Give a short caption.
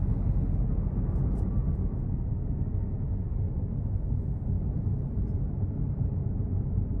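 Steady low rumble of wind and road noise inside a car driving at highway speed through a strong windstorm.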